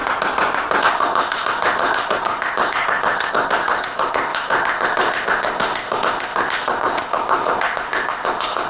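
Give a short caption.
A group of people clapping: steady applause, a dense run of overlapping hand claps that keeps on without a break.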